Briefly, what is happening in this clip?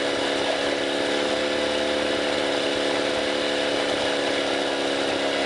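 Chrysler Sea King two-stroke outboard motor running with its lower unit in a water-filled test barrel.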